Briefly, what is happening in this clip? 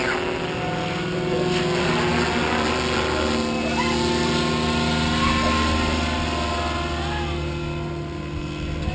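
700-size Goblin RC helicopter flying: a steady rotor and motor tone whose pitch sweeps up and down several times as it passes and turns.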